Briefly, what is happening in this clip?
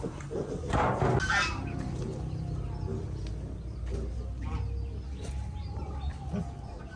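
Domestic pigs calling.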